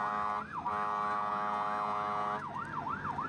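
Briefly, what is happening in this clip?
Fire apparatus siren.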